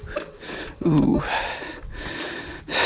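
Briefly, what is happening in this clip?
2019 Specialized Pitch mountain bike ridden over a rocky dirt trail.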